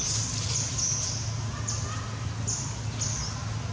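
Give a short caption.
Outdoor ambience.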